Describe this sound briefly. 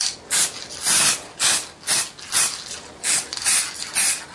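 Aerosol spray-paint can spraying black paint onto a steel bayonet scabbard.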